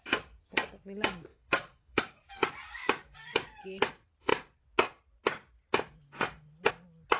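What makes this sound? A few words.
handsaw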